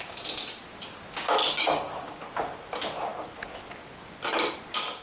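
Steel hand wrench clinking and scraping against the axle-extension bolts on a BCS walk-behind tractor's wheel hub as the loosened bolts are turned off: a few short metallic clinks, irregularly spaced.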